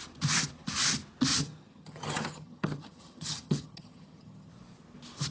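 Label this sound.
paper rubbing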